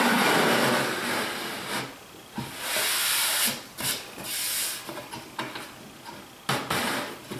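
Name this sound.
sliding lid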